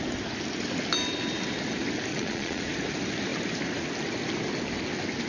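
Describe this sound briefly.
Mountain stream rushing steadily over rocks.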